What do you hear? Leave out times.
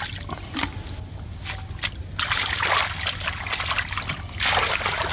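Water splashing and dripping into a metal basin as lemongrass stalks are shaken and rinsed by hand, in irregular bursts with small handling knocks.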